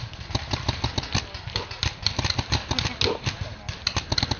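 Paintball markers firing: quick, uneven strings of sharp pops, several a second.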